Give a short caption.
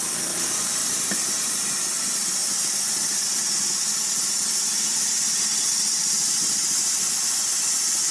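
Honda petrol engine of a portable bandsaw mill running steadily while its band blade saws lengthwise through a wooden beam, a continuous engine drone under a hissing, squealing cutting noise.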